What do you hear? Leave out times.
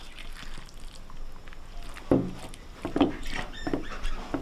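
Thick, oily mango pickle being scooped with a metal spoon and dropped into a bowl.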